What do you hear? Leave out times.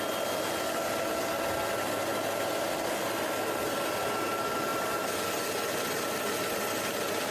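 Steady engine noise of the aircraft carrying the camera, its character changing slightly several times.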